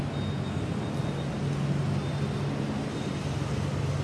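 City street ambience: a steady low hum of road traffic and engines, with a faint high whine that comes and goes.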